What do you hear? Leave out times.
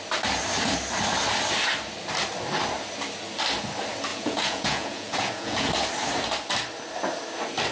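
Canister vacuum cleaner running steadily, a constant hiss of suction with a steady motor whine, as its nozzle is pushed over a rug. Frequent short knocks and clacks sound throughout.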